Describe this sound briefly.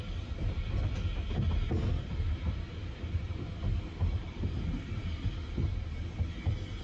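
Narrow-gauge railway carriage rolling over track and pointwork: a steady low rumble of the wheels with irregular clicks and knocks from rail joints and points.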